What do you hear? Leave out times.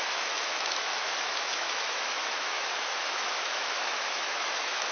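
Heavy rain falling steadily on trees and leafy garden plants: an even, unbroken hiss of downpour.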